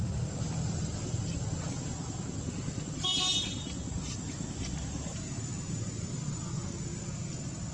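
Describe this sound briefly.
Motor traffic running steadily.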